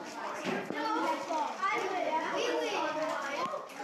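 Children chattering and talking over one another, with two sharp clicks, one about a second in and one near the end.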